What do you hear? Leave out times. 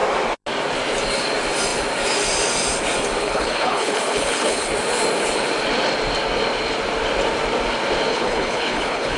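A passenger train running on the rails: a steady running noise with a faint, constant squealing tone.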